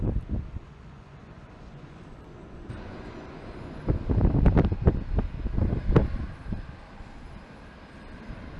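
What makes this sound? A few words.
wind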